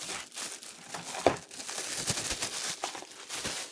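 Thin clear plastic wrapping crinkling and tearing as it is pulled off a new stainless steel kitchen faucet and its hoses, a continuous crackle made of many small sharp crackles.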